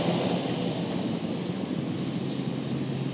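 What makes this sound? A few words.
vehicle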